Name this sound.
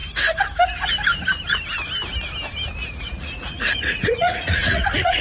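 laughter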